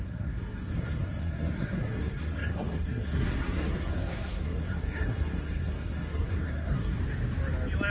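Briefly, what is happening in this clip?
Passenger train rolling along the track, a loud, steady low rumble of the wheels and running gear heard from aboard.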